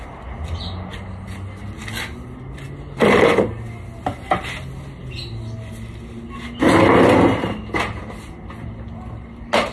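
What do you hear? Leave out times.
Wood and tools being handled: scattered knocks and clicks.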